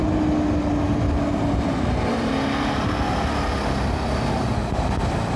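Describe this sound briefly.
Mitsubishi L200 Triton pickup's engine running under throttle as the truck pulls through deep mud.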